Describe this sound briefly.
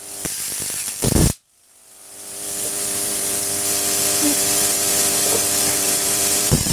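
High-voltage discharge on homemade saltwater capacitors: a steady hissing sizzle of sparks and corona over an electrical buzz. It is broken several times by a sharp spark crack, after which the sound cuts out abruptly and swells back in.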